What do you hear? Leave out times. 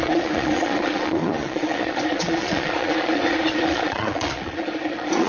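Electric kitchen appliance motor running with a steady hum.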